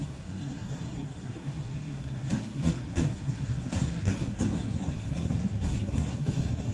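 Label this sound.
diesel locomotive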